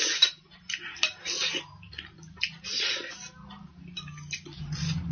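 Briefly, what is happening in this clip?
Metal spoon clicking against a ceramic bowl of noodle soup, mixed with wet slurping and chewing sounds of close-miked eating.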